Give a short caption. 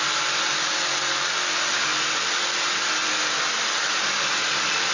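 Electric jigsaw cutting notches in a white kitchen cupboard panel, the motor running steadily under the rasp of the reciprocating blade.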